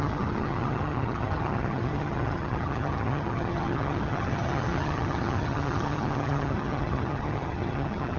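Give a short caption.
Car driving at highway speed, heard from inside the cabin: a steady, deep engine and road rumble with tyre noise over it.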